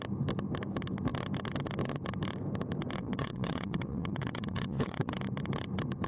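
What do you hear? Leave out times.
Road-bike riding noise on a bike-mounted action camera.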